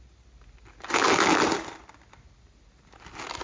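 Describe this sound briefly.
Hands handling small plastic and silicone cases over a glass bowl of foam beads: scattered clicks, rattles and rustles in separate bursts.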